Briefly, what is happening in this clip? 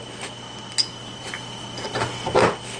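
Handling sounds of small hand tools and screws on a plastic HO model railway switch machine: scattered sharp clicks and knocks, a few in quick pairs, as screws are taken out and refitted. A faint steady high tone runs behind them.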